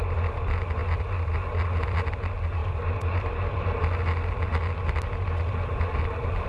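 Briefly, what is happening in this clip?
Wind rumbling over the microphone of a camera on a road bike racing at about 22 to 29 mph, mixed with tyre and road noise and scattered small clicks and rattles from the bike.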